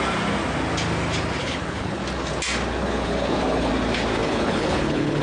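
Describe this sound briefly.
Scattered metallic clicks, knocks and clatters of sewing-machine stand and table parts being handled during assembly, over a steady background rumble.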